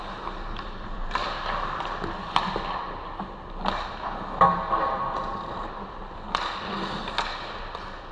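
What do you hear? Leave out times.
Ice hockey play: skate blades scraping and carving the ice, with sharp clacks of sticks and puck scattered throughout.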